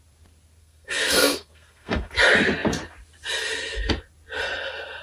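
A woman breathing heavily, four audible breaths in a row starting about a second in: the strained breathing of someone holding back tears.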